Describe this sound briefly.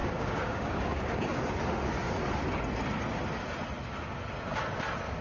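Freight train of two-level car-carrier wagons rolling past close by.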